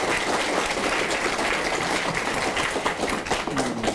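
Audience applauding after a speech, a dense run of many hands clapping that thins out near the end.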